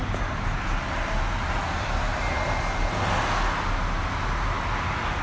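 Outdoor background noise: a steady low rumble, with a rushing sound that swells and fades about three seconds in.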